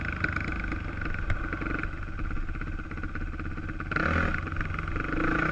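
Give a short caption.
Yamaha dirt bike engine running under way.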